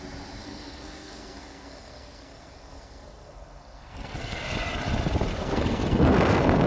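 A tram running past and fading away. About three and a half seconds in, a helicopter flying low overhead comes in, rising quickly to a loud, dense rushing noise.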